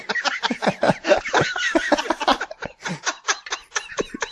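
Men laughing in rapid short pulses, tapering off toward the end.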